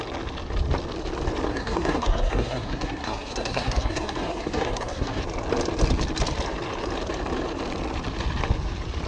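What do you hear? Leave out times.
Orbea Alma hardtail mountain bike ridden over rocky trail: tyres crunching over rock and gravel, with the bike's chain and frame rattling in frequent clicks and knocks over the bumps, under a steady low rumble.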